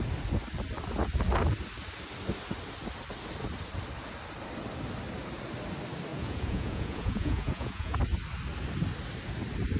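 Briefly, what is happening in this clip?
Heavy rain pouring down in a dense steady hiss.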